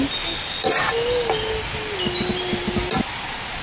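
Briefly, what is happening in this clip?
Birds chirping over a quiet outdoor background.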